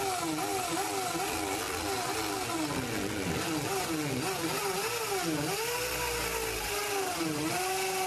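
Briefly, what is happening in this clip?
Corded electric drill running as it bores into the wall, its motor pitch sliding up and down.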